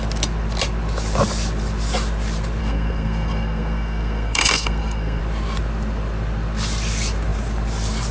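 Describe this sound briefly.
Pentax K1000 35mm SLR being worked by hand: sharp mechanical shutter-and-mirror clicks.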